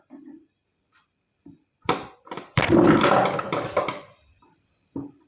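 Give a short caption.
Handling knocks and thuds as a plastic batten lamp holder and screwdrivers are worked against a wooden switchboard.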